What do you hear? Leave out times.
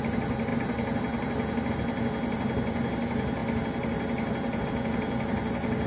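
Front-loading washing machine drum spinning steadily at about 650 rpm, the motor whining at a constant pitch. It is held at that speed by a suds lock, with too much foam in the drum.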